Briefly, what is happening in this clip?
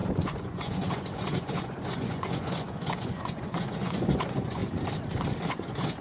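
Horse pulling a carriage, its shod hooves clip-clopping on paving stones throughout.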